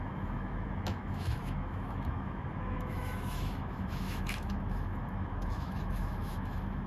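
Kitchen knife slicing through watermelon on a wooden cutting board: a few faint scraping cuts and clicks, with a soft knock of the blade on the board about one and a half seconds in, over a steady low hum.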